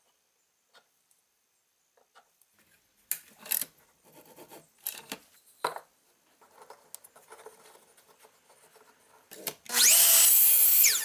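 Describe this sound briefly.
Wooden blocks knocked and slid into place against a miter saw fence.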